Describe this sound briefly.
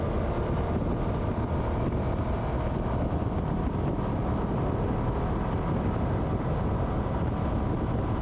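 Honda FourTrax Foreman ATV's single-cylinder engine running steadily under way, with wind noise on the microphone.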